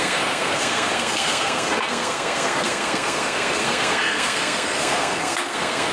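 Steady, loud machinery noise from a double-colour EVA foaming press as its mould plates open, with a few sharp metallic clicks and one clank about five and a half seconds in.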